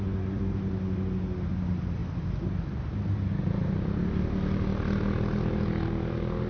Rijeka Kawasaki Park Pecine Lenac